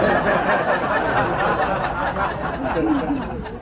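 Canned audience laugh track: a crowd laughing and chattering at once. It starts suddenly and fades out near the end.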